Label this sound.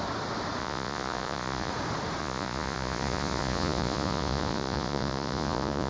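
ocean surf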